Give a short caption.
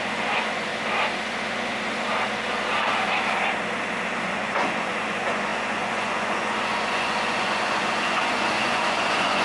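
Diesel locomotive engine running at low throttle as the locomotive rolls slowly closer.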